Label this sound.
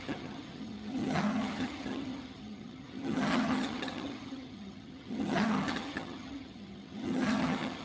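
car exhaust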